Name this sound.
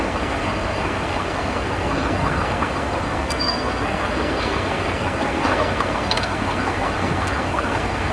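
traffic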